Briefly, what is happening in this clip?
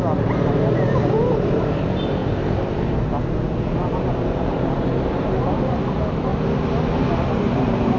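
Road traffic going by, a steady rumble of engines and tyres.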